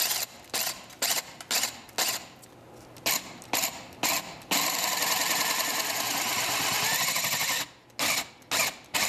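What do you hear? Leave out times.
Cordless drill with a wide paddle bit boring down through bark into a green ash bowl blank.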